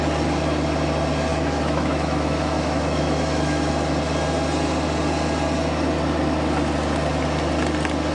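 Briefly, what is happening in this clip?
Bobcat MT100 mini skid steer's engine running steadily while it powers a hydraulic log splitter, with red oak cracking and splitting under the wedge and a few sharp clicks.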